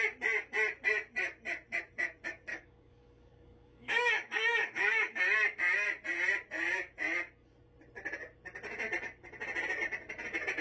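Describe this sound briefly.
Havoc Calls Villain duck call blown through a contest-style mallard calling routine: series of loud quacks, some drawn out and some in fast runs of short notes, broken by a few brief pauses.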